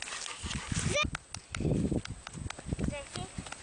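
Small dog giving a couple of short barks while being coaxed to do a trick, among scattered sharp clicks and low rumbles on the microphone.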